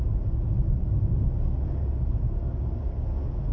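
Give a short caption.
Road and engine noise inside the cabin of a moving car.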